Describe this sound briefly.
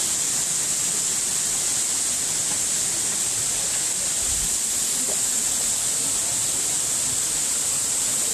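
Waterfall close by, its falling water and spray making a loud, steady high hiss with no break.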